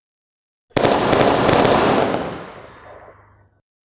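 An aerial firework shell bursting about a second in: a sudden bang with a few quick cracks, then dying away over about two and a half seconds.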